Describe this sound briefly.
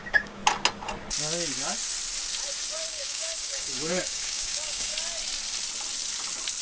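Shower running.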